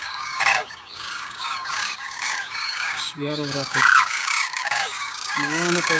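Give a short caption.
A flock of demoiselle cranes calling in flight: a dense, continuous chorus of many overlapping calls.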